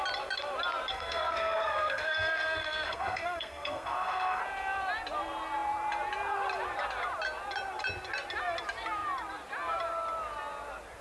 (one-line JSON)
{"title": "Kortowo, Olsztyn, Polska - Engineer accolade (2)", "date": "2013-02-08 23:19:00", "description": "University campus. Local students tradition is that freshly graduated engineer or master of science must be thrown into the Kortowskie lake by his collegues. Also in winter...", "latitude": "53.75", "longitude": "20.45", "altitude": "99", "timezone": "Europe/Warsaw"}